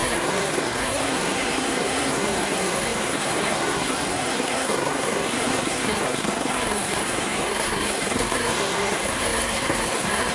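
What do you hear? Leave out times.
A helicopter running steadily.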